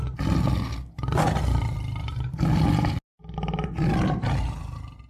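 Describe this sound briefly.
Big-cat roaring.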